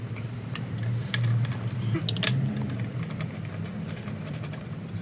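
Scattered light metallic clicks of a car's wheel bolts being undone and handled with a spanner, over a steady low hum.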